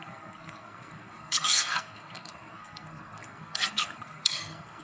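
A spoon stirs raw chicken pieces through a thick marinade in a metal pot. It scrapes against the pot about one and a half seconds in and again a couple of times near the end.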